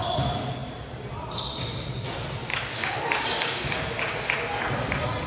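Basketball being dribbled on a hardwood gym floor, a run of bounces about three a second through the middle, amid players' and onlookers' voices.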